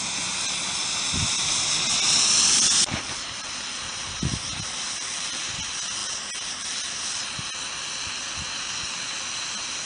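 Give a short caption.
Bengal-fire fireworks on a stand burning with a steady hiss.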